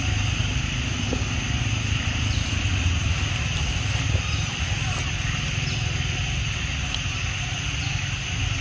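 Steady outdoor background noise: a low rumble under a constant high hiss, with a few faint ticks.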